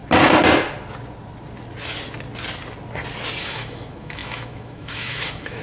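A short clatter of a bowl being set down on the counter about half a second in, then softer swishing strokes, about one a second, of a rubber spatula stirring flour into thick cake batter in a plastic mixing bowl.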